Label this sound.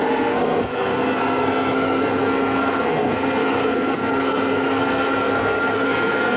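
motorcycle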